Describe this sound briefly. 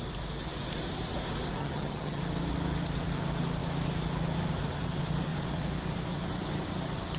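Outdoor ambience among trees: a steady high-pitched insect drone over a low hum.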